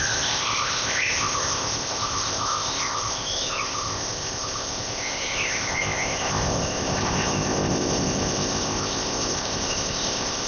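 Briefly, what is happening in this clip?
Night jungle ambience: a steady high-pitched chorus of crickets and other insects, with scattered short bird calls.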